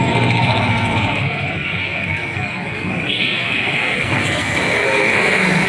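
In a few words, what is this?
traffic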